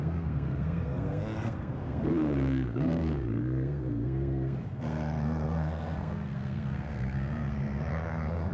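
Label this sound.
dirt bike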